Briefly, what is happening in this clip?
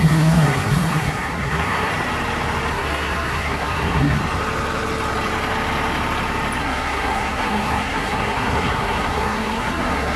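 Kenworth truck's diesel engine running at close range, getting louder as the truck pulls up alongside, with a couple of brief louder swells.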